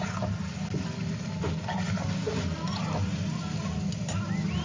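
Chicken pieces being stirred with a spatula through a thick onion-tomato masala in a kadhai, sizzling, with a couple of sharp knocks of the spatula against the pan.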